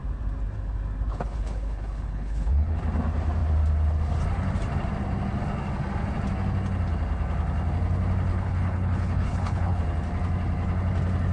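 Hummer H1 engine running as the truck drives off-road, heard from inside the cab. About two and a half seconds in, its low note grows louder as it takes on more load, then holds steady.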